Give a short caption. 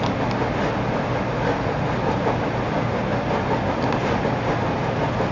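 Steady mechanical noise, an even rumble and hiss with a low hum, holding one level throughout, with a few faint light ticks on top.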